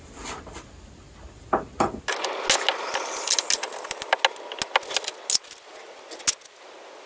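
Sharp clicks and clinks from a compact trim router and its parts being handled while a 12 mm flush-trim bit is fitted into its collet. The clicks come in quick succession from about two and a half seconds in and thin out near the end. The router is not running.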